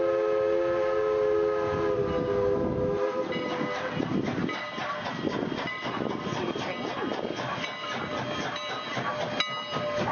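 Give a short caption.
Steam locomotive whistle, Strasburg Rail Road No. 89, blowing a crossing signal: a long blast, a short one.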